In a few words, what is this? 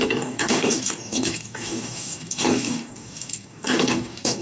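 dishes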